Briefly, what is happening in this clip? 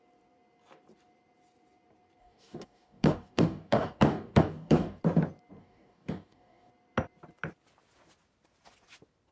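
A wooden inlay plug being hammered down into its glued pocket in an end-grain cutting board.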